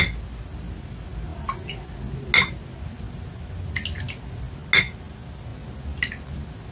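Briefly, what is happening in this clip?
A metal spoon clinking against ceramic bowls.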